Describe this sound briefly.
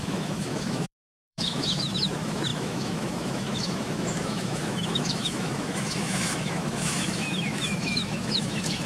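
Young chicks peeping: short high peeps in quick runs, over a steady low background hum.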